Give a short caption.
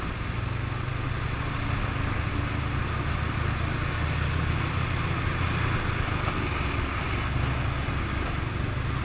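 Snowmobile engine running steadily under way, with a hiss from the track and wind.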